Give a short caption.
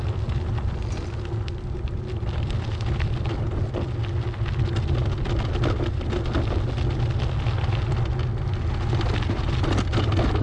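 Wind rumbling against the microphone of a camera riding along on a bicycle, a steady low buffeting.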